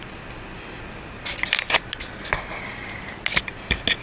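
A few small, sharp clicks and taps of handling, starting about one and a half seconds in, as the doll charm on its chain is hung back on a metal hanger stand.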